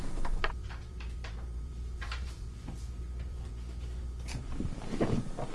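Soft rustling and handling noises as a sheet of paper is handled and a person shifts on a leather couch: a loud burst at the start, then a low steady room hum, then more rustles over the last two seconds ending in a sharp knock.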